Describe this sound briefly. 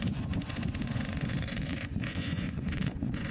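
Two-stroke Honda CR125 motocross bike revving as it pulls away and is ridden across a field, its pitch rising and falling with the throttle.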